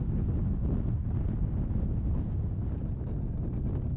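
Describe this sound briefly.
Wooden roller coaster train running at speed, heard from a rider's seat: a steady rumble from the wheels on the wooden track under heavy wind rushing over the microphone.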